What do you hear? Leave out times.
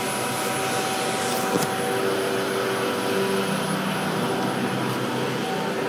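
Steady rush of air and machinery hum with several steady tones, from the air handling and equipment of a semiconductor fab.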